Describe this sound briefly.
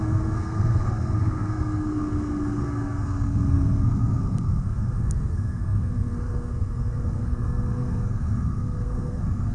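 Sport motorcycle engine running under way.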